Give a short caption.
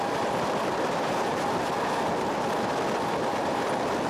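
A train running along the track: a steady rolling noise with a faint, steady high-pitched tone over it.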